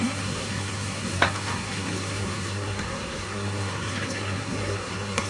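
Rice vermicelli, water mimosa and seafood sizzling steadily in a wok, with a steady low hum beneath. A wooden spatula stirring gives one sharp tap about a second in and a few faint ticks near the end.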